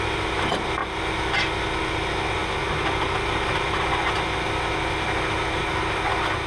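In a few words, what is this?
die grinder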